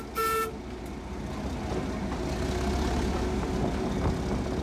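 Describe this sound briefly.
Class 08 diesel shunter's English Electric six-cylinder engine running steadily.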